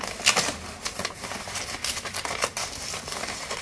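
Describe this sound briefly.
Paper and cloth being handled, rustling and crinkling in irregular bursts.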